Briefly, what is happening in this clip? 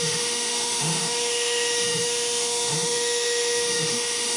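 CNC spindle at about 18,000 rpm milling 6061-T6 aluminium with an Onsrud 63-620 end mill: a steady high whine over a hiss.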